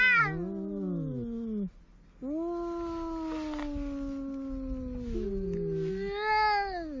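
Cats yowling: long, drawn-out low calls that sag slowly in pitch, the longest lasting about four seconds, then a shorter, higher call that rises and falls near the end. These are the threat yowls of two cats squaring off to fight.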